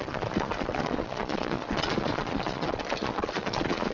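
Hoofbeats of several ridden horses moving fast on hard ground, a dense, uneven clatter of hooves.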